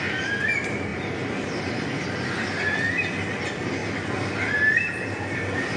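Steady rushing noise with short, high rising chirps every couple of seconds; the loudest chirp comes about four and a half seconds in.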